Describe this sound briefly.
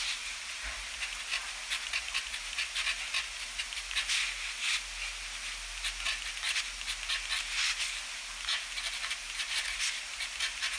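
Extra-fine steel nib of a TWSBI ECO fountain pen scratching across paper in quick, irregular handwriting strokes, faint and dry.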